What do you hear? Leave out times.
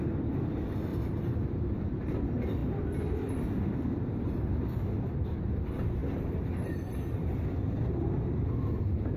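Freight train cars rolling past over a level crossing: a steady, loud rumble of steel wheels on the rails, unchanged throughout.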